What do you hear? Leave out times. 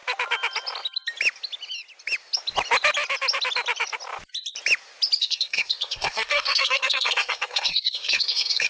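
A flock of whistling ducks (belibis) calling, a lure-call recording.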